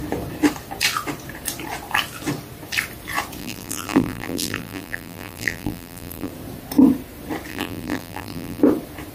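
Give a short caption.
Close-up chewing and wet mouth sounds from a person eating.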